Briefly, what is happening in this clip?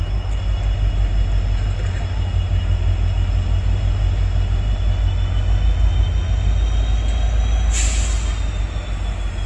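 WDP-4D diesel-electric locomotive's EMD 16-cylinder two-stroke engine running under load as it pulls a passenger train away, a steady low rumble with thin high whining tones.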